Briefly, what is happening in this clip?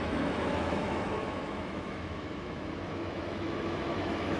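GWR Hitachi Class 800 bi-mode train running past at close range on its underfloor diesel engines, the sound swelling and easing several times as the coaches go by, over a steady low engine hum.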